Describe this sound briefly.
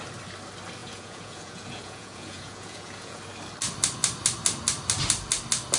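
Boiled water poured from a kettle over pasta in a saucepan, a soft steady gush.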